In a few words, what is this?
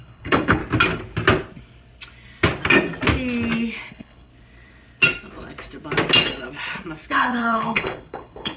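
humming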